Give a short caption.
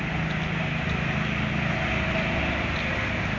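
Steady running noise of a vehicle driving along a road: a low engine hum under even road noise.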